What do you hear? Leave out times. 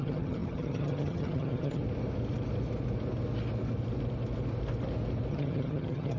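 A train running along the track, heard from the driver's cab as a steady, even rumble.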